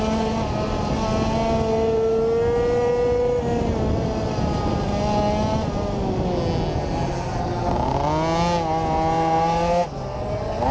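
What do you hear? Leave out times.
Onboard sound of a racing motorcycle engine at full effort, its pitch climbing and falling again and again as it accelerates and eases off through the corners.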